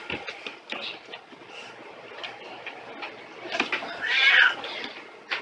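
Calico cat giving one loud, drawn-out meow about four seconds in, with a few soft knocks of movement around it.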